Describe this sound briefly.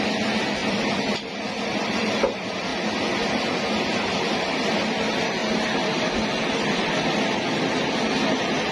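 Band sawmill running: a loud, steady machine noise that dips briefly in level a few times.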